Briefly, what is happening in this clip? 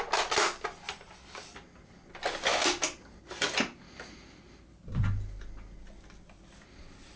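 ZWQ S100s Baize bolt-action foam-dart blaster being primed and fired. The bolt and parts clatter with a series of sharp plastic clicks and rattles.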